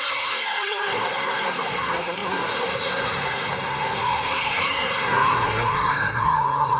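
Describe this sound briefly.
Fire truck siren rapidly sweeping up and down.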